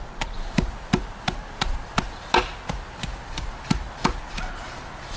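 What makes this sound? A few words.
meat cleaver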